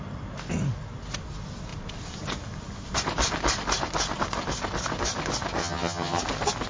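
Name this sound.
camping bedding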